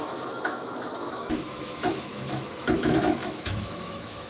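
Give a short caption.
Electric winch on a log trailer running under load, dragging a heavy walnut log up onto the trailer by cable, with scattered creaks and knocks from the log.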